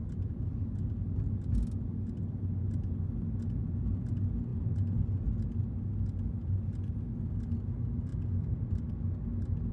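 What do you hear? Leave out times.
Steady low rumble of a car's engine and tyres heard from inside the cabin while driving at low speed.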